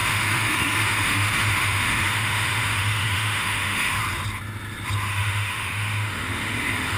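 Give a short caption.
Snorkelled ATV engine running at speed, with steady wind noise on the microphone.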